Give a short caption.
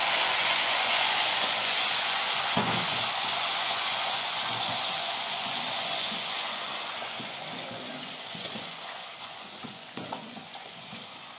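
Tadka of hot desi ghee with fried garlic and ginger poured onto sarson ka saag in a pot, hissing loudly as it hits the saag.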